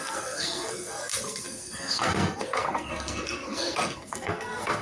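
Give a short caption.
Phillips screwdriver working the corner screws out of a DVR's sheet-metal case: irregular sharp metallic clicks and clinks.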